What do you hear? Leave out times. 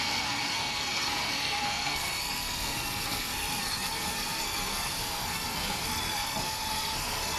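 Sawmill band-saw headrig running steadily, a constant mechanical noise with a held whine.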